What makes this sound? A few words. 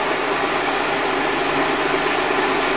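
vibrating sieve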